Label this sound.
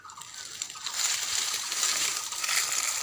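dry leaves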